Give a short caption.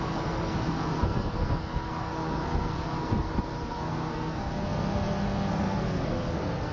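Fishing boat's outboard motor running at speed, with water and wind rushing against the microphone.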